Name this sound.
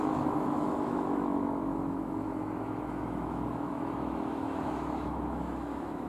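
siren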